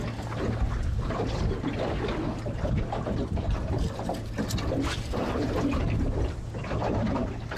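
Wind buffeting the microphone on a small fishing boat at sea, an uneven rumble with a few low thumps.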